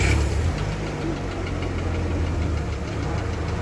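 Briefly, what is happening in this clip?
Road traffic at a railway level crossing: cars pulling away and driving over the tracks as the barriers lift.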